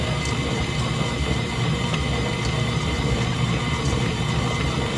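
Electric stand mixer motor running at a steady hum while its flat beater turns through thick cookie dough with chips just added, with a few faint ticks.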